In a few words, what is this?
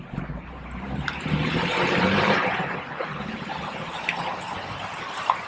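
pump sprayer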